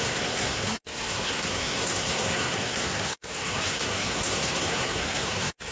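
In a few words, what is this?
rain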